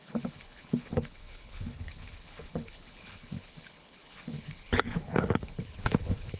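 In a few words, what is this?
footsteps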